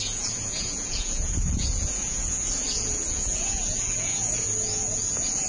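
Steady high-pitched drone of insects, crickets or cicadas, with birds calling over it: a run of short arching notes in the second half and scattered high chirps. A brief low rumble about two seconds in.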